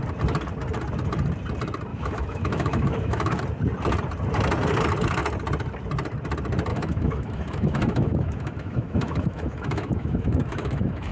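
Open-top safari jeep driving along a rough dirt track: engine and road rumble with wind noise on the microphone.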